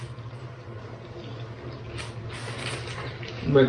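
Plastic sleeves and comic books rustling and crinkling as they are handled, loudest a little past the middle, over a steady low hum.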